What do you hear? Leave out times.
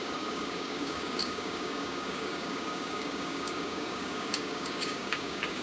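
Diesel-fired warm air heater running steadily: a constant fan whir with a faint tone in it. A few faint light clicks come from small metal parts being handled.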